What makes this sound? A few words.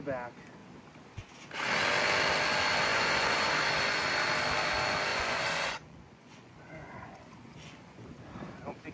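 power tool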